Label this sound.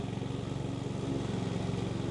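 lawn mower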